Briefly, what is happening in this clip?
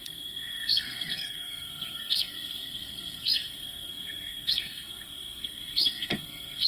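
Small birds chirping.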